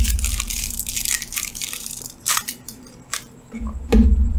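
Mango drink slurped through a straw from a small Maaza carton for about two seconds, with cartons and straws crinkling and clicking as they are handled. A single thump about four seconds in.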